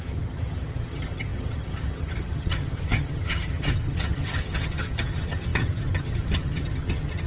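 Horses' hooves, one set from a heavy draft horse, striking and splashing in wet mud as the horses trot past close by: a run of irregular sharp clicks, with a low rumble that swells about four and a half to six seconds in.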